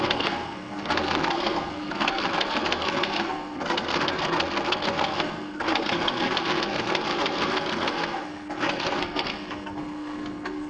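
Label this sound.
sewing machine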